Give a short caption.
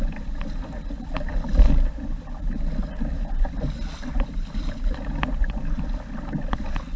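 Water lapping and slapping against a kayak's hull as it rides a light chop, over a steady low rumble of wind on the microphone.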